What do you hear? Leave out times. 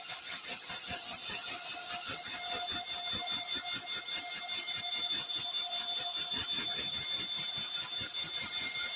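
Bandsaw running.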